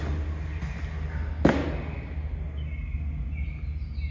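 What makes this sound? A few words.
footsteps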